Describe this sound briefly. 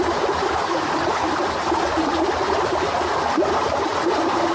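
Shallow, rocky stream flowing over and between stones, a steady sound of running water.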